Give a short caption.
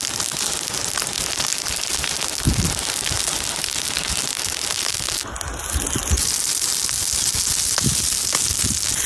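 Oil sizzling on a hot, fire-heated stone slab as small whole fish fry in it: a steady hiss with scattered crackles and pops, stepping louder and softer at a few points.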